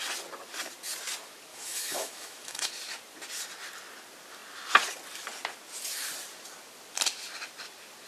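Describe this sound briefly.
Pages of a large hardcover book being turned by hand: repeated paper rustles and swishes with soft slaps as the pages settle.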